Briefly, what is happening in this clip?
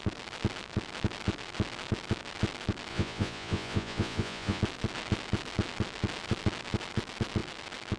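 Fireworks going off in rapid succession.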